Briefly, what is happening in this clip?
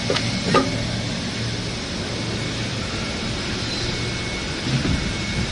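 Injection molding machine running in the shop: a steady mechanical hum and hiss with a faint high steady tone.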